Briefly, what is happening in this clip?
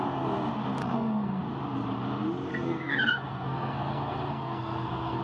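Group burnout by V8 cars.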